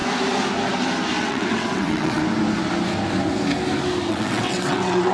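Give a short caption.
A pack of late model stock cars racing around an oval. Their V8 engines run loudly and continuously, the pitch rising and falling in long sweeps as the cars lap the track.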